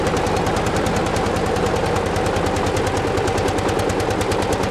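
Lanz Bulldog tractor's single-cylinder two-stroke hot-bulb engine running hard under load on a tractor pull, a steady, rapid beat of about ten firing strokes a second.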